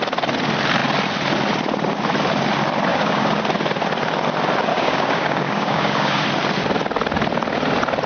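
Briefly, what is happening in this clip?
AH-64D Apache Longbow attack helicopters running at take-off power as they lift off and hover low. Their four-blade main rotors and twin turboshaft engines make a loud, steady rotor thrum and turbine noise.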